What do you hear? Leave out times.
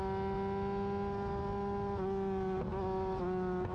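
Yamaha R6's inline-four engine through an Akrapovic exhaust, running steadily while the bike cruises. The pitch sags slowly with a few brief dips.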